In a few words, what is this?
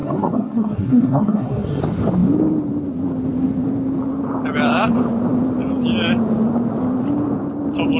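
outboard motor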